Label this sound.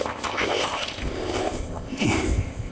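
breathing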